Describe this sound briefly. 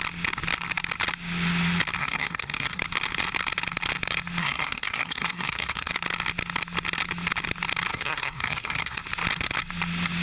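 Cessna 150's four-cylinder Continental O-200 engine at full takeoff power under heavy wind rush on a microphone mounted outside under the wing.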